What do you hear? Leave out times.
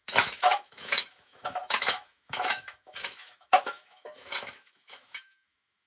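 Small metal hand shovel digging into stony, gravelly ground: a long run of sharp clinks and scrapes as the blade strikes stones and gravel.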